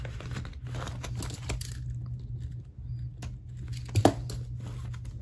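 Paper banknotes and cash envelopes being handled: rustling and crinkling with small clicks, and one sharper click about four seconds in, over a faint steady low hum.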